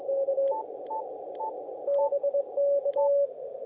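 Morse code (CW) from a weak summits-on-the-air station received on a Yaesu FTdx5000MP HF transceiver: a single pitched tone keyed on and off in dots and dashes over band hiss, squeezed into a narrow band by the radio's 600 Hz roofing filter and CW filtering. A few faint clicks with brief higher blips come through as well.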